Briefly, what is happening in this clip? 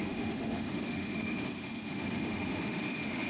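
PZL Mi-2 helicopter's twin turbine engines and main rotor running on the ground: a steady high turbine whine over a thick, fast rotor chop.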